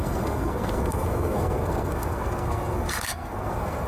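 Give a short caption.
Boeing 737-700 jet airliner on final approach, its CFM56 engines giving a steady low rumble with a faint whine, mixed with wind on the microphone.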